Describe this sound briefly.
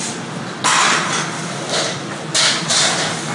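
A few metal clinks and knocks.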